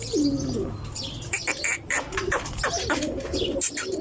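Birds calling: repeated low, wavering cooing calls under many short, sharp high chirps.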